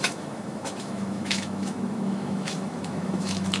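Footsteps and camera-handling noise while walking: a scatter of soft clicks and crunches about once a second, over a steady low hum.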